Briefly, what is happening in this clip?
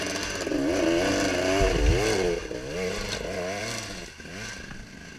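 Two-stroke enduro motorcycle engine revving up and down unevenly on a steep climb, the throttle blipped again and again.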